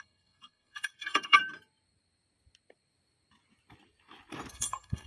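Metal pieces clinking and rattling as they are handled, in two short bursts: one about a second in, the other near the end.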